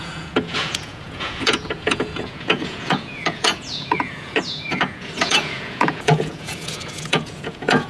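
Wrench working the flare nut of the hard line on a clutch master cylinder to loosen it: a string of sharp metallic clicks and clinks, irregularly spaced at about two a second.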